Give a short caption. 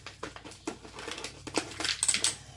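A quick, irregular run of light clicks and taps from small hard objects being handled, over a steady low hum.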